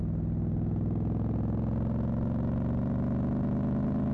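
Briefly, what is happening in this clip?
Triumph Scrambler 1200 XC's 1200 cc parallel-twin engine running steadily at cruising speed.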